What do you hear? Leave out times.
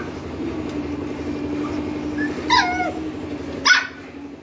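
Lhasa apso puppy yipping and barking in short, high calls.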